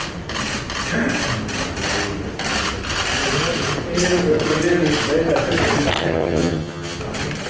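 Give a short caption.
Many camera shutters clicking in rapid, irregular bursts during a posed group photo, over a murmur of voices.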